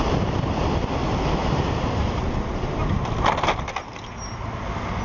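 Heavy wind buffeting on the microphone of a camera on a moving motorcycle, with road and vehicle noise beneath it. A short, sharper burst of noise comes about two thirds of the way through.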